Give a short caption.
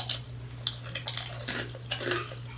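Someone chewing crunchy tortilla chips: an irregular run of crisp crunches, one after another.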